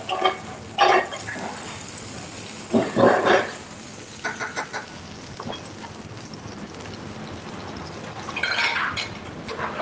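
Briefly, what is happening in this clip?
Metal spoon and tongs clinking and scraping against a nonstick frying pan as a fish fillet is basted in its pan juices, with a low sizzle between the irregular knocks.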